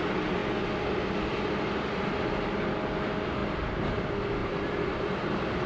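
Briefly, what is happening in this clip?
John Deere 160G excavator running steadily with its hydraulics working, with scattered knocks and cracks as its bucket and thumb tear apart a wooden building's roof and lift a sheet of metal roofing.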